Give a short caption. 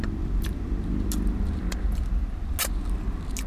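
Steady low rumble of an idling car heard from inside the cabin, with a few sharp clicks and smacks from eating.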